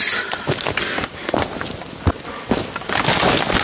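Footsteps close to the microphone on a forest floor of dry conifer needles and twigs, with small twigs crackling and snapping underfoot in uneven steps, busiest near the end.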